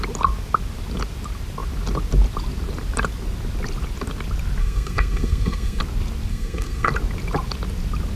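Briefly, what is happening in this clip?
Lake water lapping and splashing against a kayak's hull: many small irregular splashes over a low rumble.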